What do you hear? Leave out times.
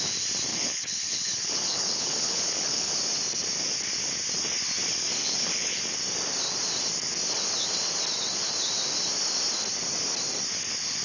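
Dustless Blasting wet abrasive blaster: the nozzle sprays compressed air, water and abrasive against a metal engine part in a steady, loud, high hiss.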